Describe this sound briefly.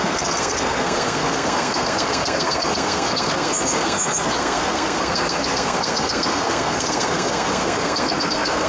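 Steady rush of a waterfall.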